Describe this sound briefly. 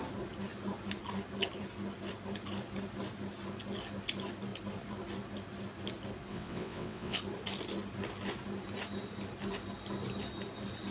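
A metal spoon stirring and dripping the spiced water for pani puri in a glass bowl, with scattered small clicks and taps.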